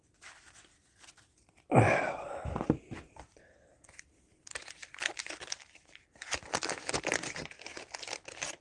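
Waxed-paper wrapper of a 1989 Fleer baseball card wax pack being handled and torn open: a short burst of crinkling about one and a half seconds in, then a longer stretch of tearing and crinkling from about four and a half to eight and a half seconds in.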